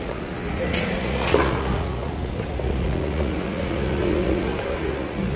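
A motor vehicle's engine running close by and picking up speed, its pitch rising near the end. Two sharp clicks come about half a second in and a moment later.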